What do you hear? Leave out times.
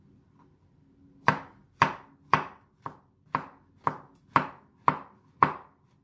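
Kitchen knife chopping on a wooden cutting board.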